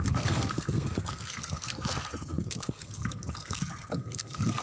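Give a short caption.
Sea water sloshing and trickling, irregular and continuous, with a faint steady high tone underneath.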